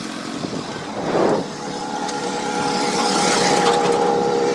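Motorcycle engine running as the bike rides along, a steady hum that settles in about one and a half seconds in and grows a little louder toward the end, with wind rushing over the microphone.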